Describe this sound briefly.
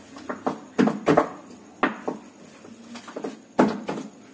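Boiled potatoes being mashed by hand in a plate: irregular knocks and thuds of hands and plate, coming in small clusters.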